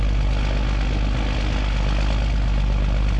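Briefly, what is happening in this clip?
Pickup truck engine cold-started at about 20 °F: the starter cranks briefly.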